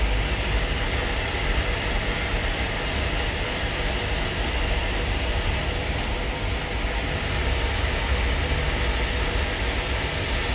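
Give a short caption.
Steady low hum and hiss of room background noise, of the kind a fan or air conditioner makes.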